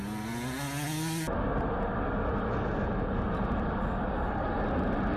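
A motorcycle engine revving, its pitch rising steadily for about two seconds. Then an abrupt cut to the steady, low-heavy engine noise of a fighter jet on a runway.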